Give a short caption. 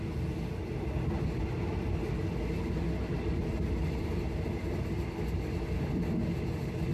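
A train running along metre-gauge track, heard from the rear of the last carriage: a steady rumble of wheels on rail, with a few sharper clacks now and then.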